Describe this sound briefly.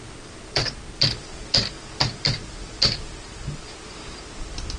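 Computer keyboard keys being typed one at a time.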